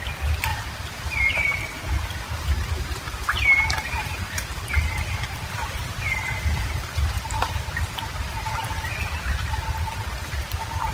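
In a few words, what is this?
animal call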